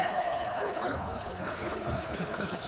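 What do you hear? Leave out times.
Basketball dribbling and bouncing on a hardwood court during play, with indistinct voices of players and spectators echoing in a sports hall.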